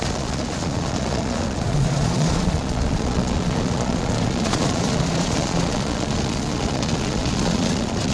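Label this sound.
rain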